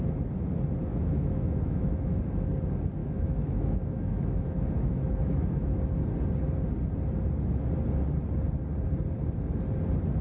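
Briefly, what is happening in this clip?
Airbus A321 engines and airframe heard from inside the cabin while taxiing.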